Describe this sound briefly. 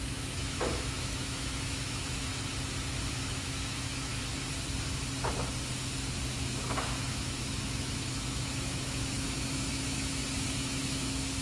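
Steady hum and hiss of running plastic injection molding machinery, with a few short sharp knocks scattered through.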